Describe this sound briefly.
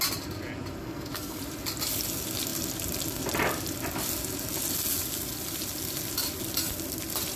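Metal spatula clinking and scraping in a carbon-steel wok of heating oil.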